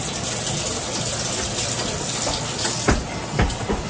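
Ground chicken and onions sizzling in a skillet, a steady hiss, with a few light knocks about three seconds in.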